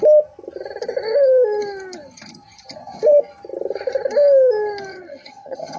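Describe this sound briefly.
Barbary doves (puter) cooing over and over.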